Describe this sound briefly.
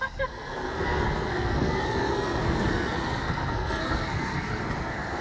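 Wind buffeting the microphone of a ride-mounted camera on a Slingshot reverse-bungee ride in motion, a steady heavy rumble.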